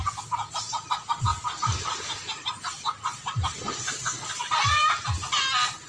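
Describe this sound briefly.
Chickens clucking repeatedly.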